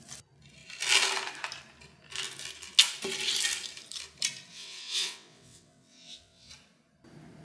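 Pearl beads and metal chain strap of a beaded mini bucket bag clinking and rattling as the bag is handled, in several bursts with a few sharp clicks.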